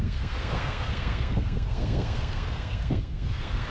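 Small waves washing onto a sandy shore, with wind buffeting the microphone in a steady low rumble.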